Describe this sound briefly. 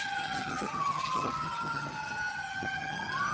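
Police car sirens wailing.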